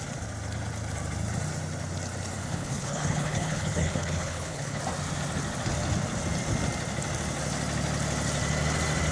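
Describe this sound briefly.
1982 Oshkosh P23236 dump truck's Cummins six-cylinder turbo diesel engine pulling the truck along.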